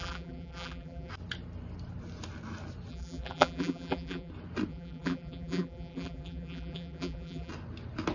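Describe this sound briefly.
Close-up chewing of baked cornstarch chunks.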